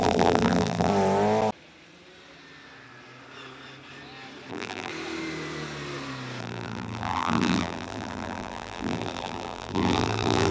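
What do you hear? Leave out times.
Mercedes-Benz 190E rally cars driven hard through hairpin bends, engines revving high and dropping with each gear change as they pass. Several passes follow one another, each ending in an abrupt cut. The last pass is quieter and more distant.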